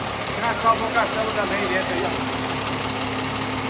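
Dump truck's diesel engine idling steadily with its tipper bed raised, unloading soil. Faint voices can be heard in the first half.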